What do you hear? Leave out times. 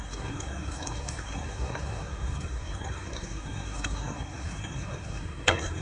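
Squid adobo (adobong pusit) simmering in a pot.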